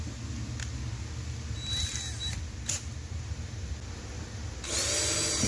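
Cordless drill boring small pilot holes through a trailer's side wall for the hatch's screws. It runs in two short bursts: a brief one about one and a half seconds in, then a longer one of about a second near the end.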